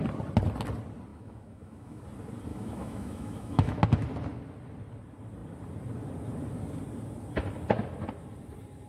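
Aerial firework shells bursting: three clusters of two to four sharp bangs, about four seconds apart, with a low rumble between them.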